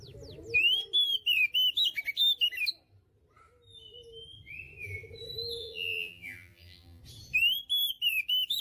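Oriental magpie-robin (kacer) singing loudly. Two bursts of rapid, varied whistled notes come about half a second in and again near the end, with softer slurred whistles between them.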